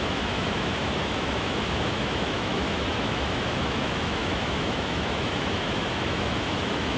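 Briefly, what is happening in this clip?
Waterfall: white water pouring over a wide series of low rock ledges, a steady, unbroken rush of noise.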